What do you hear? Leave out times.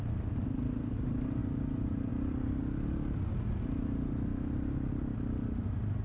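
Quad bike (ATV) engine running while riding over a dirt track.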